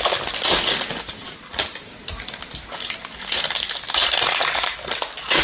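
Foil wrappers of Panini Prizm baseball card packs crinkling as hands rip them open and pull the cards out, in several sharp crinkles with quieter handling between.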